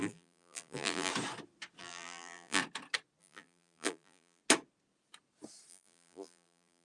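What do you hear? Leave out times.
Hands handling a pen on a table.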